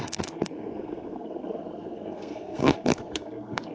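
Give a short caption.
Wood pellet rocket-stove burner running with a steady rumble of combustion and draft.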